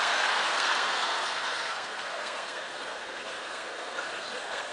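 Large studio audience laughing at a punchline, loudest in the first second, then easing a little and carrying on.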